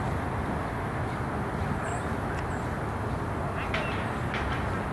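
Steady outdoor background rumble, with a few brief, faint high chirps from a small bird about every two to three seconds.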